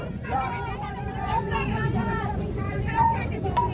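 A protest crowd shouting and calling out, many voices overlapping over a steady rumble of crowd noise.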